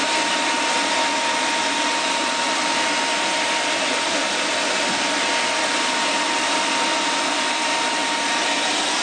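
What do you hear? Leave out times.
Electric shop fan running: a steady rush of air with one constant tone through it.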